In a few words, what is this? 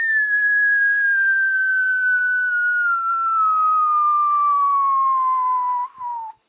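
whistling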